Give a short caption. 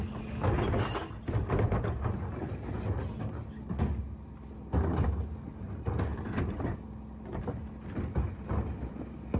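Rear-loader garbage truck running with a steady hum while plastic wheeled carts are tipped into its hopper, banging and clattering against the loader edge as trash drops in, again and again.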